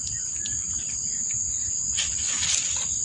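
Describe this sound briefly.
A steady, high-pitched insect drone, with scattered small clicks and ticks from kittens eating shredded chicken off a plastic tray.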